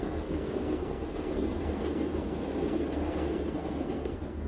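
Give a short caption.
A subway train running on open track, heard from inside a car, with a steady low rumble.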